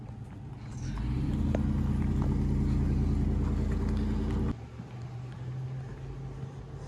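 A large truck's engine running close by, loud and steady from about half a second in, cutting off abruptly about four and a half seconds in; a low hum remains afterwards.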